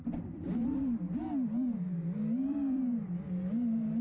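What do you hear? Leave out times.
Brushless motors and propellers of an FPV racing quad (Brother Hobby Returner R6 2306 2450kv) buzzing, the pitch rising and falling quickly over and over as the throttle is worked through turns and dives, heard from a camera mounted on the drone itself.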